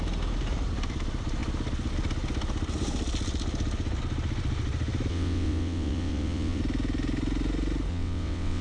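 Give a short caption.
Motorcycle engine running steadily while being ridden, its note shifting up and down with the throttle.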